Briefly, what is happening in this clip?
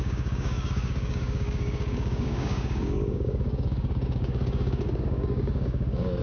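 Dirt bike engine idling steadily while other trail bikes rev and ride past.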